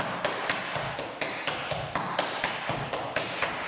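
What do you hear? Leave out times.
Tap shoes striking a hardwood floor: a continuous run of quick, sharp taps in repeating rhythmic phrases.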